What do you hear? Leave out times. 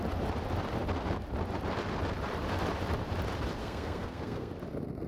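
Blizzard wind buffeting the microphone.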